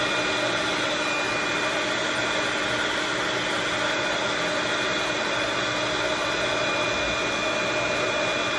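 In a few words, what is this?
heat gun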